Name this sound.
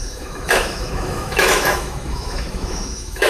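toy knocks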